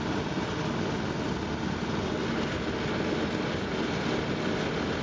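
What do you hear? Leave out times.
1940 Aeronca 65TC's Continental A-65 four-cylinder engine and propeller heard from inside the cockpit through the takeoff and climb.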